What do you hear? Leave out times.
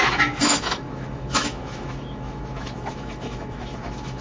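Chicken stock being strained through a sieve.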